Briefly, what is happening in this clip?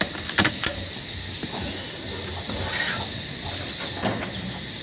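Steady high-pitched hiss.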